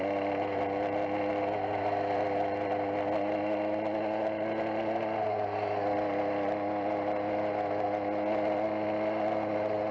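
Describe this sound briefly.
Small bicycle-mounted engine of a motorised bike running steadily under way, its pitch rising and dipping a little as the throttle and speed change. The engine has a fouled spark plug and is down on torque.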